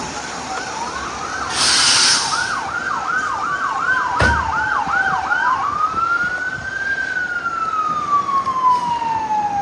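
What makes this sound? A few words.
siren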